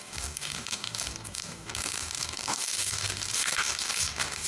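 Foil booster pack of Panini Adrenalyn XL trading cards being torn open and crinkled, the crackling sparse at first and getting dense and louder from about two seconds in.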